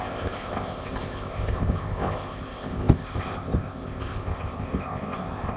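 Lava fountaining from an erupting volcanic cone: a steady rushing noise of splashing, spattering lava with a few faint cracks, mixed with wind on the microphone.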